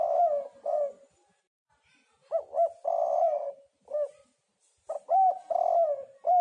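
Spotted dove (tekukur) calling: three repeated cooing phrases a couple of seconds apart, each a quick run of short notes with one longer note.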